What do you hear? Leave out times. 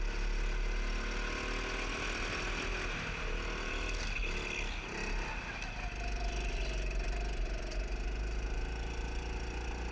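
A go-kart's small engine running under throttle on track, its pitch rising and falling with speed through the corners, over a steady low rumble.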